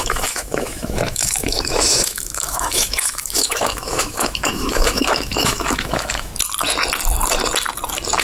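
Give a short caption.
Close-miked eating sounds: biting into and chewing rumali roti wrapped around tandoori momos, a steady run of wet chewing with many sharp clicky bites.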